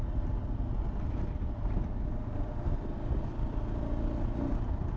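Motorcycle engine running steadily at a cruising speed of about 40 mph, with heavy wind noise on the microphone and tyres on gravel.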